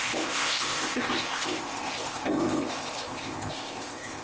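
Water pouring from a kettle into a wok of squash and chicken pieces, a steady splashing pour that slowly grows quieter, with one brief louder sound about halfway through.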